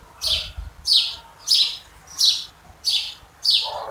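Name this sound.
bird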